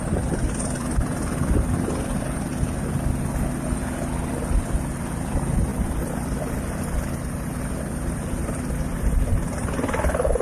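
Light turbine helicopter running on the pad: steady rotor and engine sound with a thin high turbine whine that edges up in pitch near the end.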